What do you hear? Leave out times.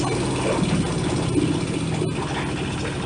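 Single-cylinder diesel engine running a corn husker-sheller machine with a steady drone.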